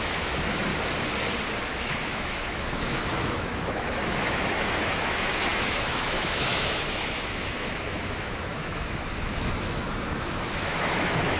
Soundscapes > Nature
Calm Sea Waves4 - Japan - Binaural
Recorded waves on a beach in a small quiet town in Japan. Recorded with: Zoom H5 Soundman OKM2 Classic
Beach, Binaural, Field-recording, Japan, Sea, water, Waves